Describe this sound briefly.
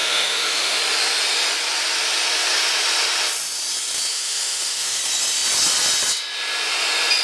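Ryobi miter saw starting suddenly and running, its blade cutting through soft aluminum angle stock.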